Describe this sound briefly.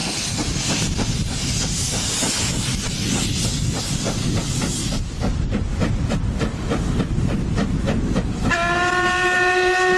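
LMS Black Five 4-6-0 steam locomotive 45407 passing with its train.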